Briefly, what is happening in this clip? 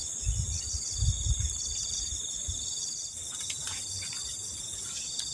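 Chorus of insects trilling steadily at a high pitch, pulsing in a regular rhythm.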